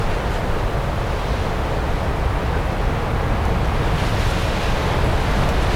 Chapel Fields, Helperthorpe, Malton, UK - inside poly tunnel ... outside stormy weather ... binaural ...
inside poly tunnel ... outside stormy weather ... binaural ... Luhd binaural mics in a binaural dummy head ...